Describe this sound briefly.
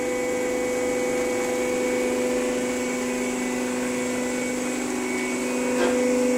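Hydraulic power unit of a 2002 Durma HAP 2580 CNC press brake, its 7.5 kW electric motor and pump running with the machine idle.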